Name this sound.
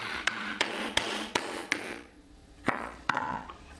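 hammer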